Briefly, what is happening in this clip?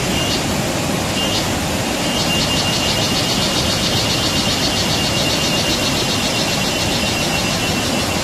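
Steady rushing background noise with a high, pulsing insect chirr.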